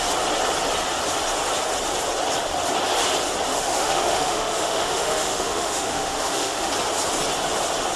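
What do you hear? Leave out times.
A railway train running on the rails, a steady rolling noise with no break.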